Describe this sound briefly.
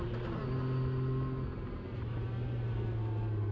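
Yamaha YXZ 1000R side-by-side's three-cylinder engine running under load on sand. The revs rise and fall repeatedly, with a few sudden drops in pitch.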